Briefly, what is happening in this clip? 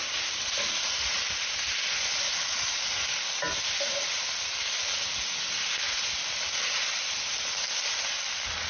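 Vegetables sizzling in a hot cast iron skillet over a charcoal grill.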